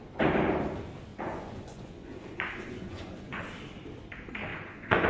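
A series of about six sharp knocks, roughly one a second, each dying away briefly in a reverberant hall. The loudest come about half a second in and near the end.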